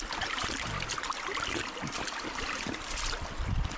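Clothing and gear rustling against the microphone, with irregular scuffs and knocks, over the steady rush of a nearby creek.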